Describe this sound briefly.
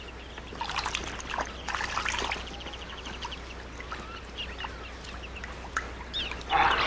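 Chirping and trilling birds over a low steady hum, with a few louder bouts of calling.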